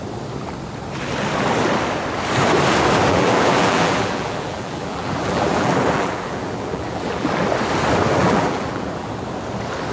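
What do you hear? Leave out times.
Small waves washing in over a shallow sand beach.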